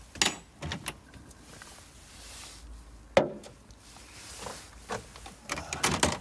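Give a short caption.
Hands and tools working on a car: scattered clicks, knocks and clanks.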